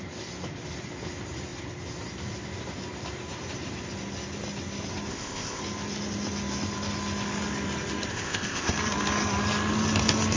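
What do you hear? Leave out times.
Model train running on sectional track.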